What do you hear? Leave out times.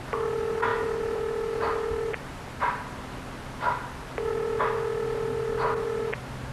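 Telephone ringback tone heard through the handset while a call rings out unanswered.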